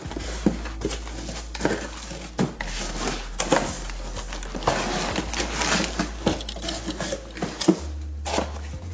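Cardboard shipping-box flaps being folded open and cardboard product boxes slid out and handled: irregular knocks and scraping rustles of cardboard.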